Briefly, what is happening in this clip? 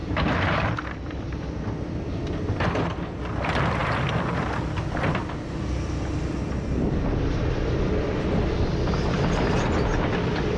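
A Takeuchi TB2150 excavator's diesel engine running under load while it works rock.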